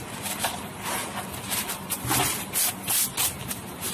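Thin lavash flatbread rustling and crinkling as hands roll the stack tightly, with a few louder rustles about three seconds in.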